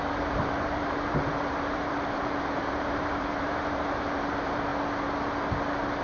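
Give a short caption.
Steady background hiss with a constant low hum, broken by a few soft knocks.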